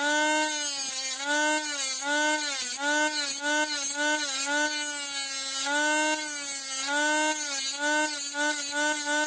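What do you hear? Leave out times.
Small high-speed rotary tool grinding away a little material.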